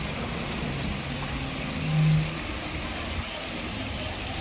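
Lazy river ambience: a steady rush of moving water with a low machine hum underneath. About one and a half seconds in, a short low tone briefly stands out as the loudest sound.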